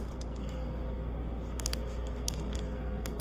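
Computer keyboard being typed on in short bursts of key clicks, as a line of code is entered.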